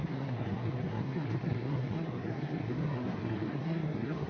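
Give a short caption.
Steady jet airliner noise.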